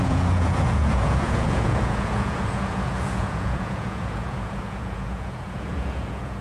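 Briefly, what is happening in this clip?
A motor vehicle driving past.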